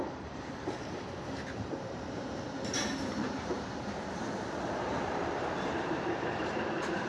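Diesel-electric multiple unit (DEMU) train rolling past a platform: steady rumble with wheels clicking over the rail joints, growing louder from about halfway as the diesel power car comes by.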